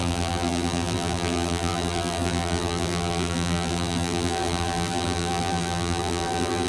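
Mazak Quick Turn Nexus 350-II CNC lathe powered up and running idle: a steady hum and whir with a faint steady whine through it.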